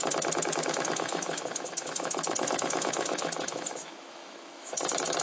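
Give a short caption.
Small single-cylinder oscillating model steam engine running on compressed air, with a fast, even beat of puffs and clatter.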